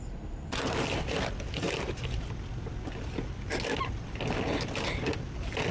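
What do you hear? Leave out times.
Plastic bag of garden soil crinkling and rustling in a series of bursts as it is handled and opened.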